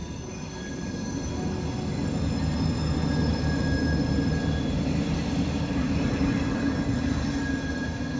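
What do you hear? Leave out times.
Steel wheels of a vintage passenger train hauled by the NOHAB diesel locomotive MY 1135 squealing against the rails as it moves slowly through the yard, several high-pitched tones coming and going at once.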